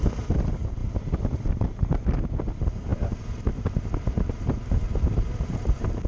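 Wind buffeting the microphone of a moving motorcycle in irregular gusts, with the motorcycle's engine running underneath.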